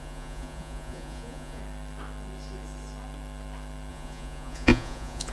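Steady low electrical mains hum, with one short knock about four and a half seconds in.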